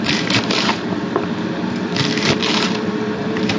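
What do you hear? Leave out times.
Sharp kitchen knife slicing through a roll of collard green leaves in quick runs of short cuts, over a steady low hum.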